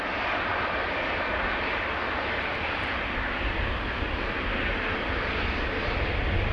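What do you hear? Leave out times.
Jet airliner engines running loudly at close range: a steady deep rumble under a dense roar.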